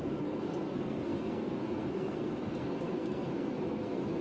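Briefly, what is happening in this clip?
Steady cabin noise of an airliner in flight, the even drone of engines and airflow heard from inside the passenger cabin.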